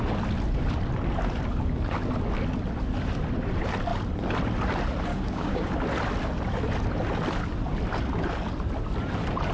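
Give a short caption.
Dragon boat paddles repeatedly catching and pulling through the water, heard as a run of short splashes, over a steady low rumble of wind on the microphone.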